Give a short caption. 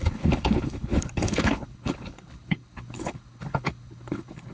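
Light clicks, taps and rustles of hand tools, wire and a small wire-mesh strainer being handled on a workbench while soldering, over a steady low hum.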